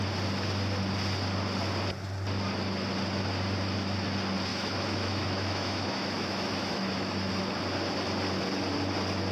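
Motorboat engine running steadily at a constant pitch, with wind and water noise; the sound dips briefly about two seconds in.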